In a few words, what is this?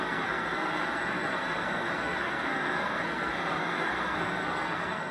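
TV static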